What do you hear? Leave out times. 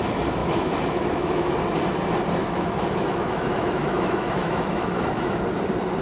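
R68 subway train departing.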